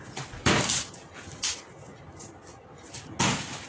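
Partly filled plastic water bottle flipped and knocking down on a table: two loud knocks about three seconds apart, with a smaller knock between them.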